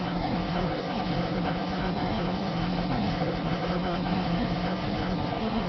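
Steady electrical hum over an even hiss, with a few faint steady higher tones and no other events: recording room tone.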